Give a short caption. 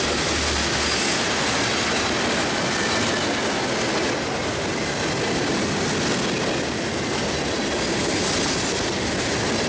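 Norfolk Southern freight train's tank cars and covered hoppers rolling past at speed: a loud, steady rumble of steel wheels on the rails.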